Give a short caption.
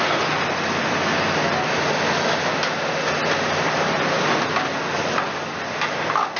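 Kiesel KMC 400 long-front demolition excavator's diesel engine running steadily as its grab pulls and bends corrugated steel cladding.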